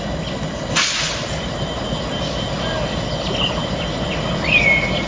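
Diesel locomotive approaching slowly, its engine running with a steady hum, with a short loud hiss about half a second in.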